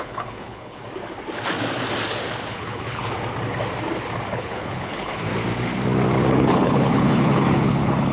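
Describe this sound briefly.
Sea water rushing and splashing around an open wooden whaleboat, with wind on the microphone and a few louder splashes.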